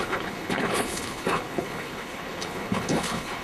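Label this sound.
wooden boards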